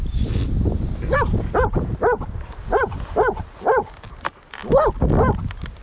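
German Shepherd dog giving a series of about eight short, high yelping whines, roughly two a second, eager to go, with wind rumbling on the microphone.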